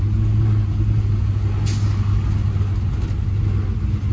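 1957 Chevrolet's freshly built V8 and exhaust droning steadily under way, heard from inside the cabin. A short hiss cuts in about two seconds in.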